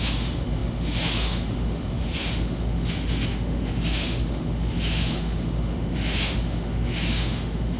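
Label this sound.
broom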